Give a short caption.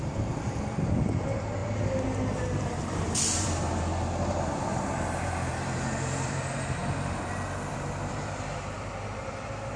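Street traffic: a heavy vehicle's engine drone.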